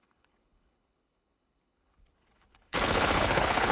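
A long burst of automatic gunfire starts suddenly about three seconds in, after a few faint clicks.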